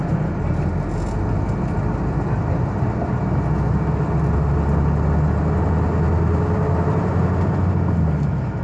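Tour coach driving along, heard from inside the cabin: a steady low engine hum under a continuous rush of road noise.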